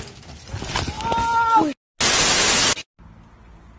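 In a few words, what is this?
static noise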